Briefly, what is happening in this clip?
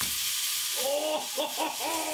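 A burger patty sizzling steadily as it fries, its juices spitting in the fat.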